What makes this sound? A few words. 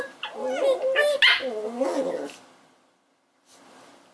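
puppy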